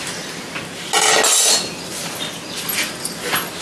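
A short metallic scrape and clatter as the fittings of a stopped table saw are handled on its cast-iron top. It comes once, suddenly, about a second in, and lasts under a second; the saw blade is not running.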